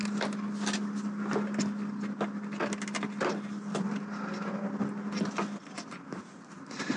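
Scattered light clicks and taps as hands pick old rubber gaskets out of a plastic inlet manifold, the sharpest click about three and a half seconds in, over a steady low hum.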